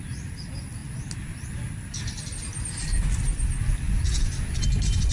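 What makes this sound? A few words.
wind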